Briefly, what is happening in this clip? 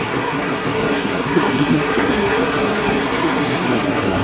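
KTX high-speed train pulling out of the station.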